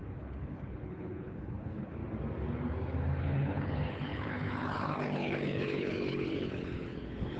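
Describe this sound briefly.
An aircraft passing overhead.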